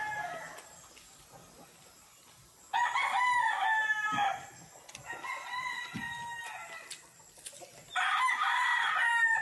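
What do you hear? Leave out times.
Roosters crowing again and again.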